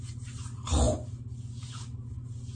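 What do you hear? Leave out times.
Hands patting and rubbing aftershave splash onto a freshly shaved face: faint soft pats and skin rubbing over a low steady hum.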